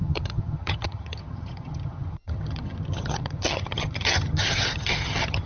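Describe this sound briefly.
Paper crinkling and crackling as a handmade paper package is pressed and handled.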